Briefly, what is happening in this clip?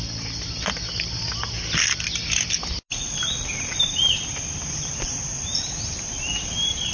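Forest ambience: a steady high insect drone.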